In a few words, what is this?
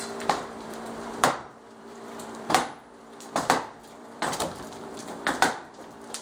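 hammer blows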